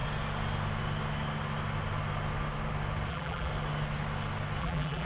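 Steady low mechanical hum, like a machine or engine running, under a constant hiss; it does not change.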